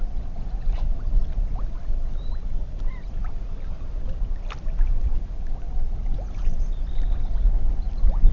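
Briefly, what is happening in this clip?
Wind buffeting the microphone in a low, uneven rumble, over small choppy waves lapping against a floating jetty, with a few faint clicks and ticks scattered through.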